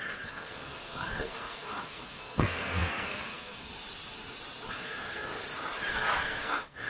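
Gaahleri Mobius airbrush spraying thinned paint: a steady hiss of air that cuts off abruptly near the end as the trigger is released.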